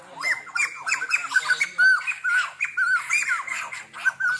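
White-crested laughingthrush calling: a fast, loud run of short whistled notes that swoop up and down, one after another with hardly a pause.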